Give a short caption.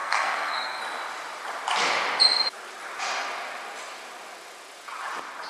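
Table tennis rallies: the ball clicking off the paddles and the table in quick back-and-forth strikes, over a steady hall hum.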